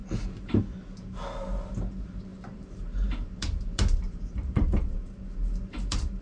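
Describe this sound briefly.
Scattered metal clicks and knocks from hand work on a Ford Lehman diesel's stripped block as a piston is worked up and out of its cylinder, over a steady low hum.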